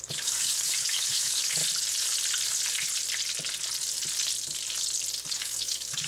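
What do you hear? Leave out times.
Curry leaves, fenugreek seeds and dried red chillies crackling in hot oil with cumin seeds in a non-stick wok, as whole spices are tempered for a curry.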